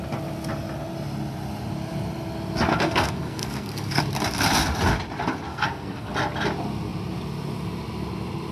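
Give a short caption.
Wheeled hydraulic excavator's diesel engine running steadily as its bucket smashes an old wooden fishing boat.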